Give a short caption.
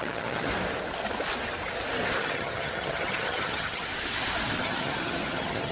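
Ocean surf.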